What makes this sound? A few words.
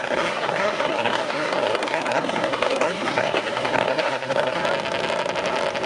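motorcycle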